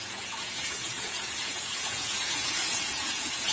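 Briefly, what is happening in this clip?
Masala-coated chicken pieces being dropped into a pot of hot oil for deep-frying. A steady frying sizzle starts suddenly as the first pieces go in, with a few sharp clinks of the steel spoon against the bowl and pot.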